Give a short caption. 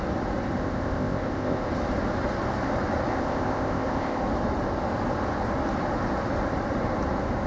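Rough storm surf breaking along an ocean beach: a steady, unbroken wash of noise with a heavy low rumble.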